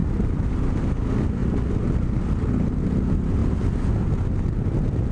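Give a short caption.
Yamaha XT 660 Z Ténéré's single-cylinder engine running steadily while riding, under a heavy low rumble of wind and road noise on the microphone; the engine's pitch rises and falls a little.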